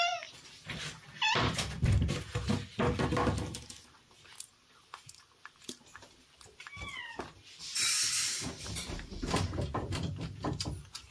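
Cat eating wet food from a steel bowl, with soft wet chewing and lapping clicks, and short meows: a quick run of five falling meows at the start and a single short meow about six and a half seconds in.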